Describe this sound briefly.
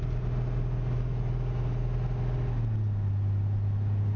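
Dodge Ram's 5.9 L Cummins turbo-diesel pulling steadily under load.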